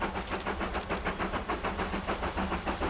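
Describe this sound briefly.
GWR Manor class 4-6-0 steam locomotive No. 7812 Erlestoke Manor working hard towards the microphone with a goods train: a fast, regular chuffing from the chimney that grows steadily louder.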